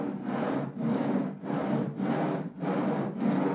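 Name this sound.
pens on paper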